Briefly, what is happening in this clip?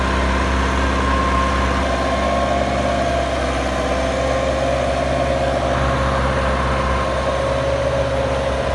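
Massey Ferguson 385's four-cylinder diesel engine running steadily under load as it drives a 60-blade rotavator through the soil. A steady whine sits over the engine note.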